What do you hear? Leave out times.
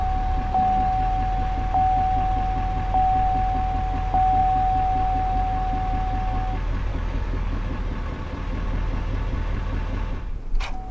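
Duramax 6.6-litre turbo-diesel V8 of a 2021 Chevrolet Silverado 2500HD starting up and settling into a steady idle.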